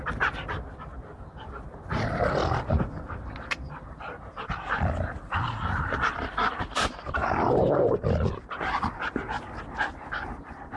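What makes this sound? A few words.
dog panting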